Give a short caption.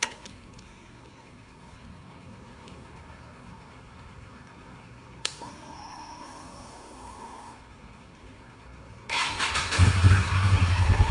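Indian Scout Sixty's liquid-cooled V-twin being started: a few key clicks and a brief electric whir.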